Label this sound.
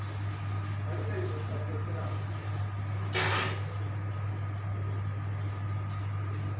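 machine hum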